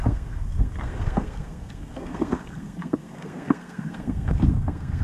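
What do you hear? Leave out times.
Kayak paddling: a double-bladed paddle dipping and splashing in calm water, stroke after stroke, with wind rumbling on the microphone.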